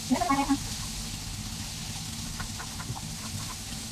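A short voiced sound from a person, like a brief hum or exclamation, about half a second in. After it comes a low, steady background with a few faint, scattered clicks.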